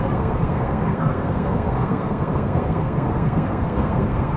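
Interior running sound of a JR 223 series 5000-subseries electric multiple unit travelling along the line: a steady, even rumble of wheels on rail.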